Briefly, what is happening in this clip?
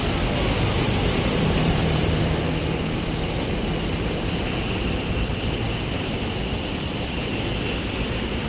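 Steady rush of a waterfall cascading over rocks.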